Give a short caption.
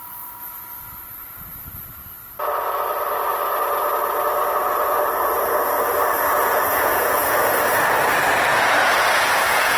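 A train passing on the line. A fading pass dies away.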